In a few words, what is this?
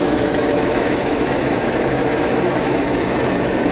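welding arc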